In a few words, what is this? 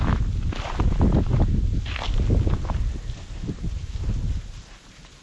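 footsteps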